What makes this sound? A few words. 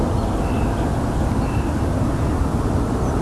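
jet engine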